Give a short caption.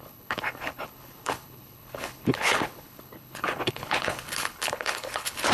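Padded mailing envelope crinkling and tearing as it is slit with a blade and pulled open by hand: a run of scattered crackles and sharp rips.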